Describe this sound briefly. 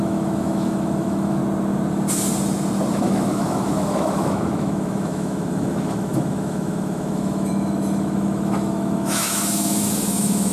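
Keihan electric commuter train at a station platform: a steady electrical hum.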